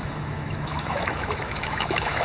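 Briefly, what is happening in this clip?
Shallow river water running over a stony gravel bed, a steady rush that swells louder a few times.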